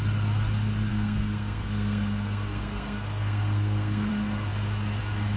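A motor running with a steady low hum, its pitch holding even.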